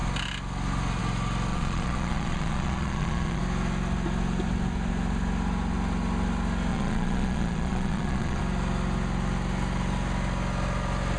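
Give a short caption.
John Deere X300 lawn tractor engine running steadily while the front shovel scrapes and pushes soil.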